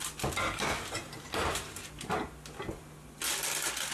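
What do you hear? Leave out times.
Tortilla press being closed and pressed on a ball of empanada dough: a run of irregular clicks and knocks from the press and the counter.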